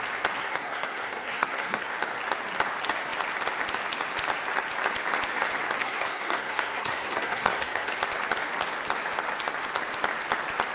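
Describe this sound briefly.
Audience applauding: steady, dense clapping that keeps on without a break.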